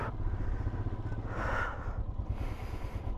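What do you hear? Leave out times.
Motorcycle engine running at low speed on a rough gravel road, its pitch rising and falling as the throttle is worked, with the clatter of loose stones under the tyres.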